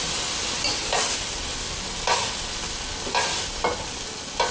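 Luffa slices sizzling in a wok, the sizzle fading as the heat is off, with a spatula scraping and tapping against the pan about seven times as the slices are lifted out.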